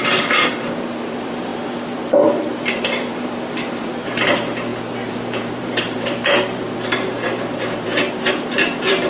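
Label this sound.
hand tools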